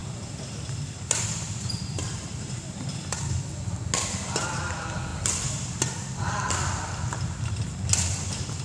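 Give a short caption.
Badminton rackets striking shuttlecocks in a repeated feeding drill.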